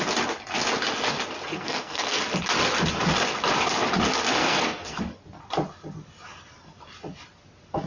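Clear plastic bag crinkling and crackling as it is opened and the overshoes are pulled out of it. About five seconds in, the crinkling stops and only softer rustling of the overshoes being handled remains.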